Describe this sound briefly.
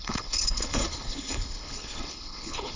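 Sharp clicks and clacks from a baitcasting rod and reel being handled.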